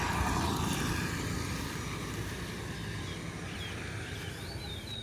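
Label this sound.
vehicle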